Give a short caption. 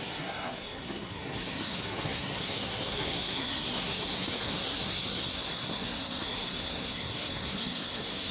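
Helicopter running on the ground with its main rotor turning: a steady rush of engine and rotor noise under a constant high-pitched whine.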